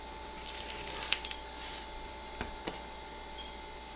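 A picture book being handled and turned over by hand: a short paper rustle about a second in, then two light knocks a moment apart, over a steady electrical hum.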